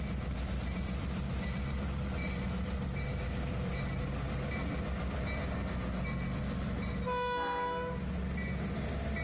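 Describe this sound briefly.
Indiana Harbor Belt diesel freight locomotives approaching and passing, their engines rumbling steadily, while the lead unit sounds its air horn.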